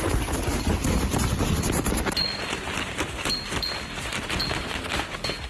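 Hands slapping and scratching the side of a tent, an irregular flurry of rustling hits on the fabric, loudest in the first two seconds.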